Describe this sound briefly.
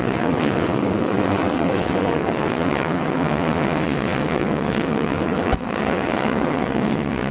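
Twin PowerJet SaM146 turbofan engines of a Sukhoi Superjet 100 at takeoff thrust.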